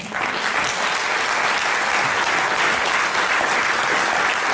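Audience applause: many people clapping, building up within the first second and then holding steady.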